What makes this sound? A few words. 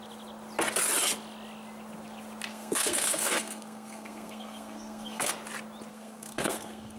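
spade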